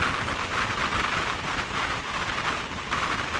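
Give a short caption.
Wind noise from a car driving at road speed: air rushing over the microphone as an uneven hiss that flutters in strength.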